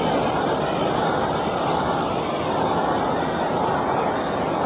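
Handheld gas torch flame burning steadily as it is swept over freshly poured epoxy to pop the surface bubbles.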